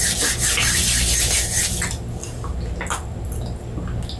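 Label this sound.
hands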